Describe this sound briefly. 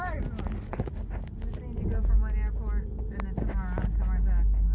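Steady low rumble of a car's engine and tyres heard inside the cabin while driving, with voices talking now and then over it.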